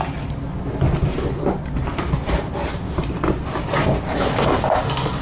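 Cardboard box being handled and opened: faint, irregular taps, scrapes and rustles of cardboard, with a few slightly louder knocks about three and a half to four and a half seconds in.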